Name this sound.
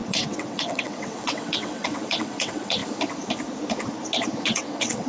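computer keyboard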